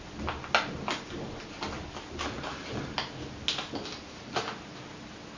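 A paper banknote crackling and crinkling in the fingers as it is folded and creased by hand: a dozen or so short, sharp crackles at irregular intervals.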